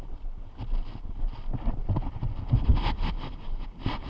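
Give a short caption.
Mountain bike riding a dirt singletrack: wind buffeting the camera's microphone over a steady rumble of tyres on the trail.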